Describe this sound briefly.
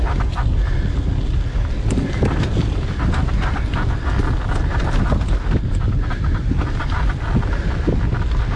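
Mountain bike being ridden along a dirt trail: wind buffeting the microphone over a steady stream of rattling and clicking from the bike on the rough ground.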